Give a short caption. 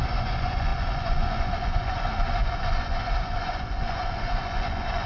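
Car cabin noise while driving slowly: a steady low road and engine rumble with a constant mid-pitched hum over it.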